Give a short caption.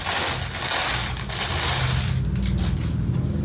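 Clear plastic packaging crinkling and rustling as it is handled and opened.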